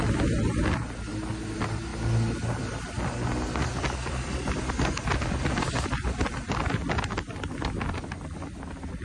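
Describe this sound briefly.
Motorcycle engine running on the move, its pitch climbing as it accelerates and dropping as the throttle eases, several times over, with wind buffeting the microphone.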